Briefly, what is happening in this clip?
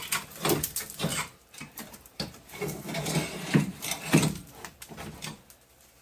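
Irregular metal knocks, clanks and scrapes as a Mazda MX-3's rear coil-spring strut assembly is worked loose and pulled out of the wheel well.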